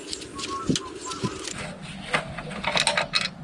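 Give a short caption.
Irregular metallic clicks and clinks of a hex key working the footrest-bracket bolts on a Suzuki SV650 motorcycle, with the loose bracket and tools handled.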